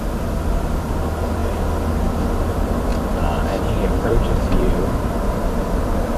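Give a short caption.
Steady low rumble of road and engine noise inside a moving car as it gathers speed.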